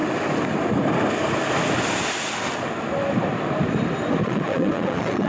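Water pouring out of the exits of three enclosed speed slides into a splash pool: a steady splashing rush, loudest about one and a half to two and a half seconds in.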